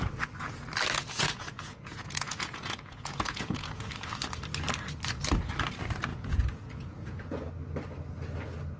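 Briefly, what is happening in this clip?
A foil Pokémon TCG booster pack wrapper being crinkled and torn open by hand, in irregular crackles and rips.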